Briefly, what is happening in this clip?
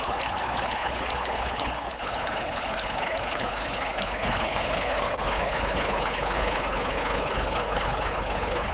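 Komatsu wheel loader's diesel engine running steadily.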